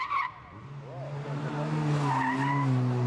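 Fiat Seicento Sporting Abarth rally car: tyres squealing briefly as it turns, then its 1.1-litre four-cylinder engine pulling hard, the note rising slowly as the car accelerates away, with another short tyre squeal in the middle.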